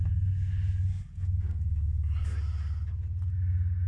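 A steady low rumble with a brief dip a little over a second in. Faint scattered rustles sit above it.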